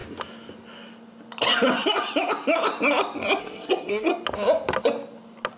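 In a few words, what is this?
laughter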